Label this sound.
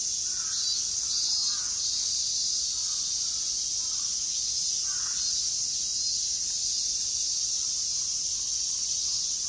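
birds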